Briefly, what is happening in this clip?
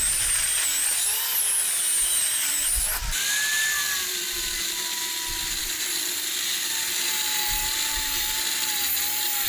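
Bosch GWS 20-230 9-inch angle grinder with an abrasive cut-off disc cutting through a steel railway rail: a loud, steady high whine and grinding. The pitch wavers and dips sharply now and then as the disc bites into the steel.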